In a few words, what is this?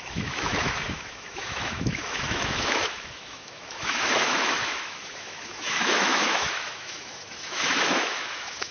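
waves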